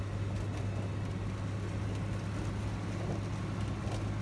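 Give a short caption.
Willys CJ-3B Jeep's four-cylinder F-head engine and road noise heard from inside its homemade metal hard top while driving: a steady drone with a strong low hum, and scattered light rattles.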